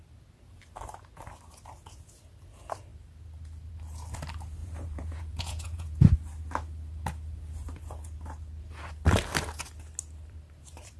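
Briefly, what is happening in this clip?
Small packaged fireworks and their plastic wrapping being handled.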